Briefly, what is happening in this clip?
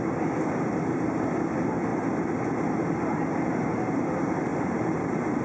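Steady cabin noise of a Boeing 747-400 in flight, heard inside the cabin: an even, deep rushing drone of engines and airflow that holds constant throughout.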